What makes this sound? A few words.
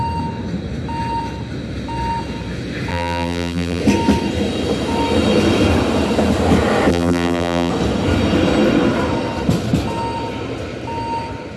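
level crossing bell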